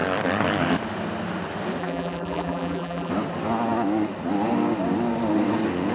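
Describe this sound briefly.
Several motocross bikes racing on a dirt track, their engines overlapping and rising and falling in pitch as the riders rev and shift.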